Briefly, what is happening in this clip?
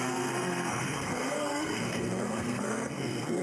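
Land Rover 90 off-road competition vehicle's engine revving hard and repeatedly, its pitch rising and falling, under heavy load as it claws through deep mud.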